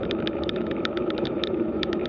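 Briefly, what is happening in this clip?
Steady riding noise from a camera mounted on a road bike: tyres rolling on asphalt and the running bike, with a constant hum.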